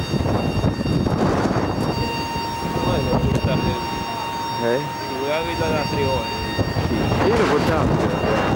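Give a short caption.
Wind buffeting the camcorder microphone on an open carrier flight deck, a continuous low rumble, with people talking in the background.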